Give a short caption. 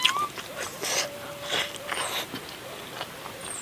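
Close-up chewing and mouth clicks of someone eating rice and chicken curry by hand.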